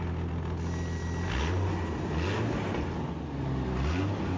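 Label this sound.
car engine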